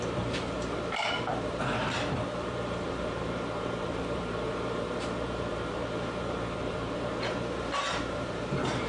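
Knocks and clatter of a chainsaw being handled and turned on a wooden workbench: a couple of bumps early and a busier cluster of knocks near the end. A steady hum from a window air conditioner runs underneath.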